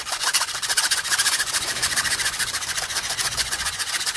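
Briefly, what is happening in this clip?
Round file rasping against the cutters of a saw chain in quick repeated strokes, stopping for a few short pauses: the chainsaw chain being hand-sharpened.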